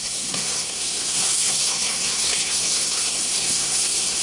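Steady sizzling hiss of a spiced onion-masala gravy base frying in plenty of oil in a large pot over a high flame, the oil having separated from the masala.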